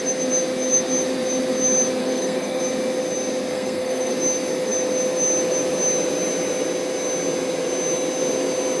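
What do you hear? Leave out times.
Hoover PowerScrub Deluxe carpet cleaner running on carpet: a steady motor whine with one constant middle tone and a thin high tone over a soft rush of suction.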